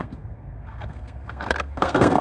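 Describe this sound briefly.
Steady low hum of a boat's motor, with scattered knocks and clatter.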